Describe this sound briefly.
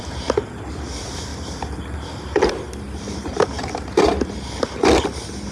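Several sharp knocks and clacks at irregular intervals.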